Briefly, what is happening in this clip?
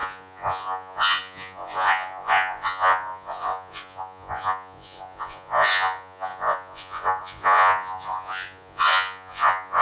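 Metal spoon scraping and clinking against a ceramic plate in irregular short strokes as a pounded sambal paste is stirred and pressed.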